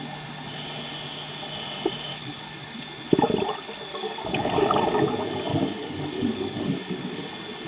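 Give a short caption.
Scuba diver breathing through a regulator underwater.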